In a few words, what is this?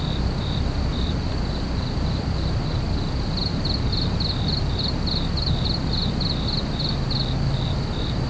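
insect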